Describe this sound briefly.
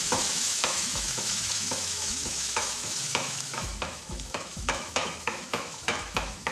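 Boiled chickpeas sizzling in hot oil in a nonstick pan while a wooden spatula stirs them, knocking and scraping against the pan.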